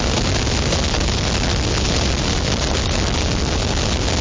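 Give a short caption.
Harsh noise wall: a loud, unchanging wall of dense, crunching distorted noise, heaviest in the deep low end.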